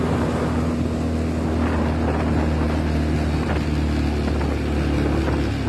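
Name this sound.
motorcycle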